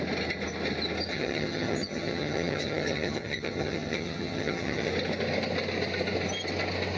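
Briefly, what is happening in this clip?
Heavy diesel earthmoving machinery working: engines running under load, with a low drone that drops out and returns several times as the throttle changes.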